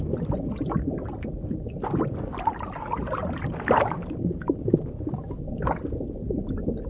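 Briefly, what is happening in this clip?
Underwater ambience.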